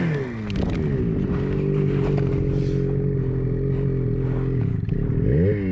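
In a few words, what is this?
snowmobile engine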